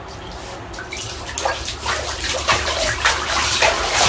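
Bathwater splashing and sloshing around a dog in a tub: little is heard in the first second, then irregular splashes start and grow louder toward the end.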